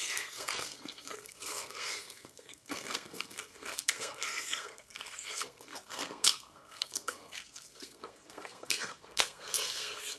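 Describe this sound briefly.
Close-miked crunching and chewing of crispy fried chicken, the batter giving many sharp, crisp crunches in quick, irregular succession.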